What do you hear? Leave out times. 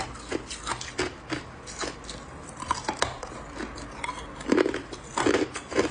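A chunk of hard ice bitten and chewed.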